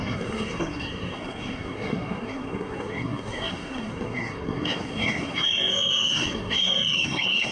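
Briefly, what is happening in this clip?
Gulls calling.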